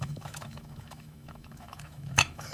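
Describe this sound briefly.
Light clicks and clinks of an LED street light's housing and parts being handled and fitted back together.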